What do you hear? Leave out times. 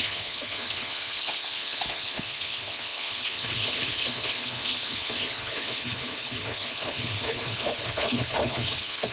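Ground masala paste sizzling loudly and steadily in hot oil in a metal kadai, just poured in, with short clicks and scrapes of a metal spatula against the pan as it is stirred.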